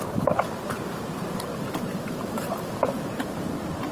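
Sharp knocks from a hiker moving over a rocky mountain trail: two close together at the start and a third about three seconds in, each with a brief ring.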